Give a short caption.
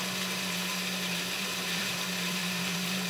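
Eudora Supernova 1002 front-loading washing machine running, its motor giving a steady hum while the drum speeds up from tumbling toward a spin, the wet laundry pressing against the drum wall.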